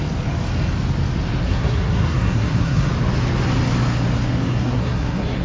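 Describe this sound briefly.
City street traffic: a steady rumble of engines with vehicles passing by at intervals, swelling and fading.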